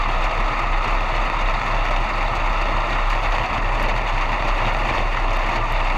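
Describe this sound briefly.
B-Mod dirt-track race car's V8 engine running steadily at low revs, heard from inside the cockpit.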